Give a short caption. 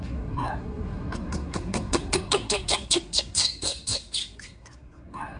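Baby macaque giving repeated short, high squeaks that slide down in pitch.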